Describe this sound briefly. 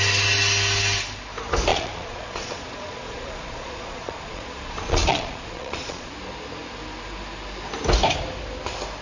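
Benchtop terminal crimping machine fitting EU plug pins to power-cable wires.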